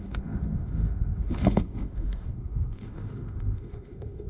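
Handling noise in a plastic kayak: a few sharp knocks and clicks of the fishing rod and gear, the clearest right at the start and about one and a half seconds in, over a low steady rumble.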